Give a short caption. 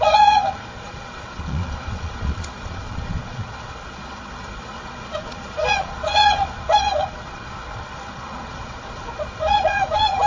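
Whooper swans calling: loud bugling honks in three short bouts, a few calls each, with quiet gaps between.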